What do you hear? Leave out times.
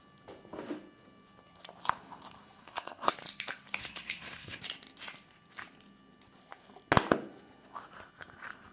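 Kinder Surprise egg unwrapped and opened by hand.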